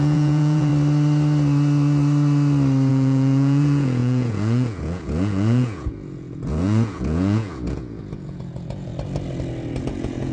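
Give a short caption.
Stock Husqvarna 3120XP 119 cc two-stroke chainsaw idling.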